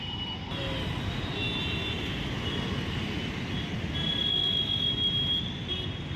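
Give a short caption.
Congested city road traffic: a steady rumble of idling and creeping car, auto-rickshaw and motorbike engines.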